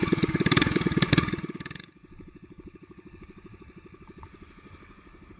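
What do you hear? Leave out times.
Four-stroke single-cylinder engine of an Irbis tiller air-propulsion unit on an inflatable airboat.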